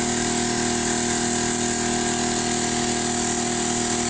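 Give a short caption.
Airbrush spraying food colour, a steady hiss of air over the even hum of its compressor motor.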